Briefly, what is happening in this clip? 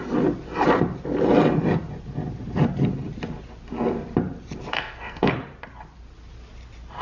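Rusty metal clamp-on bench vise handled with gloved hands: knocks and scraping as it is picked up, turned over and set down on a hard surface.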